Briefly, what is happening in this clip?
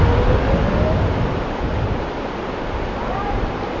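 Steady rushing of a flowing river.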